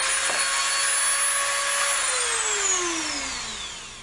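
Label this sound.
rotary tool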